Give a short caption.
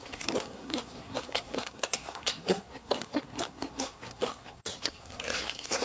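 Chewing and crunching of fried chicken, with a dense run of crisp crackles as the crispy-coated chicken is pulled apart by hand.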